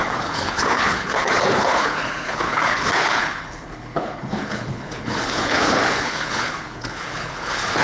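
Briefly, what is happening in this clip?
Crumpled brown kraft packing paper rustling and crackling as it is handled and pulled out of a cardboard box, in repeated noisy bursts.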